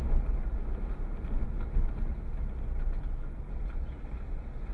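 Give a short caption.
Steady low rumble of road and engine noise from inside a moving vehicle, with wind noise over the microphone.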